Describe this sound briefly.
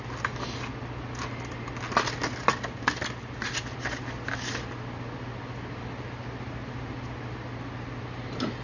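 Plastic blister packaging crinkling and clicking as it is opened.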